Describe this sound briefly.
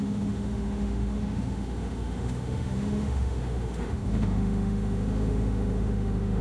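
Dune buggy engine running while the buggy drives over a sandy trail.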